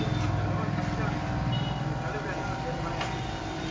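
Steady low rumble of an engine running, with fine rapid pulsing.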